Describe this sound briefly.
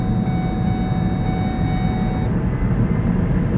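Road and tyre noise inside the cabin of a 2012 Ford Focus Electric accelerating up a hill, growing steadily louder as speed builds.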